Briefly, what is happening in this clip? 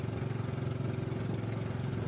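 Small inboard engine of a motorized outrigger boat running steadily under way, a constant low hum, with water rushing and splashing along the hull and bamboo outrigger.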